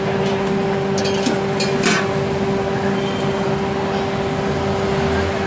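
Steady mechanical hum with a clear pitched tone running through it. Light metal clinks come over it, and about two seconds in a metal spatula strikes the tawa once with a short ringing clang.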